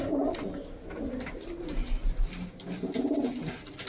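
Domestic pigeons cooing, a few low coos in bouts, with scattered light clicks among them.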